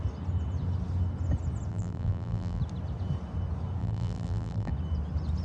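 Outdoor ambience: a steady low rumble, with small birds chirping in quick little runs of short high notes about one and a half seconds in, about two and a half seconds in and near the end.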